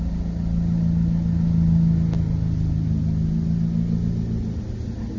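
A small van driving slowly past at close range in low gear, its engine note steady and loudest about one and a half seconds in, then fading as it moves off while a small car comes up behind.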